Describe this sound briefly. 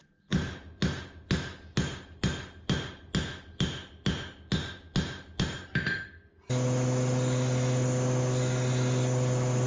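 A steel bar hammered by hand on an anvil.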